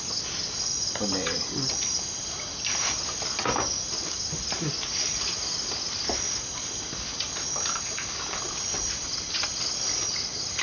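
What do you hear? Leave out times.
Night chorus of crickets and other insects, a steady high-pitched chirring. A few sharp clinks of spoons on plates and a pot sound over it.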